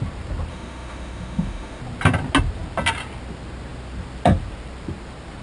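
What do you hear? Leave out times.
Scattered knocks and clatters in a small boat as an angler shifts about fighting a fish on a bent spinning rod.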